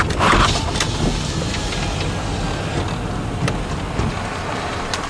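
Car running, heard from inside the cabin as a steady low rumble of engine and road noise, with a few light clicks.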